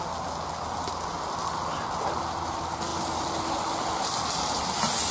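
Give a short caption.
Tomatoes and spices sizzling in a steel wok on a wood-burning stove.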